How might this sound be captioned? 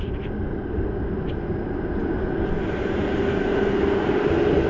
Sound effects > Vehicles
Tram00043128TramPassing
tramway, vehicle, city, transportation, winter, field-recording, tram